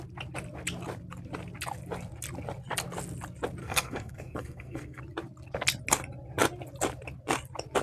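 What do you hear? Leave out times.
Close-miked eating: wet chewing and biting of spicy pork ribs and rice eaten by hand, a steady run of short clicks and crunches, over a steady low hum.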